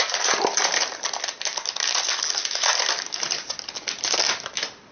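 Foil wrapper of a Magic: The Gathering booster pack crinkling and tearing as it is ripped open by hand. The crackling dies away near the end, followed by a single click.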